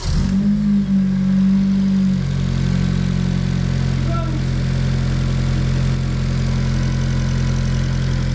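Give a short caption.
Honda Civic FN2 Type R's K20 2.0-litre four-cylinder engine started on its first run after a new fuel rail was fitted: a click, a short crank.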